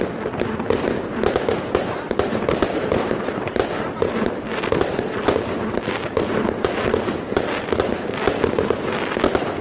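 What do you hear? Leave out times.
A 100-shot fireworks cake with 0.8-inch tubes firing shot after shot in a rapid, steady string: launch thumps and aerial bursts with hissing, crackling breaks between them.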